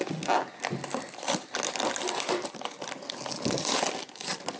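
Small cardboard toy box being pried open and handled by hand: irregular crackling, scraping and some tearing of the cardboard flaps.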